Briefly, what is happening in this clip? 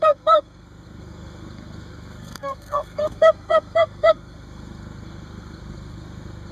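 Wild turkey yelping.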